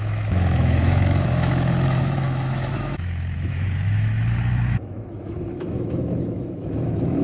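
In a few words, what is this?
tractor engine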